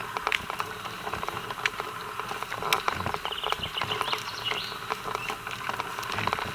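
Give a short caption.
Several horses walking on an asphalt bicycle path, their hooves clopping irregularly.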